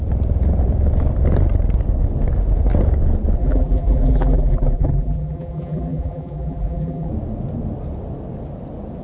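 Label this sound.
rumble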